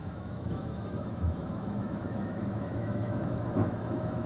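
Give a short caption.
Electric Blackpool tram pulling away, heard from inside: its traction-motor whine rises in pitch as it gathers speed, over a steady low rumble.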